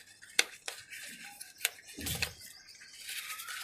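Folded paper origami pyramids being handled and stacked: faint rustling with a few soft clicks and taps of stiff paper against paper and the tabletop.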